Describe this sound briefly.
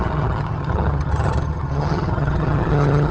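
Yamaha Majesty maxi scooter engine idling with a steady low rumble.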